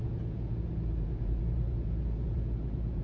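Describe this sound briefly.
Steady in-cabin rumble of a car driving on a wet road: engine and tyre noise.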